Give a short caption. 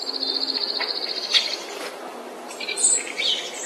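Small birds calling outdoors.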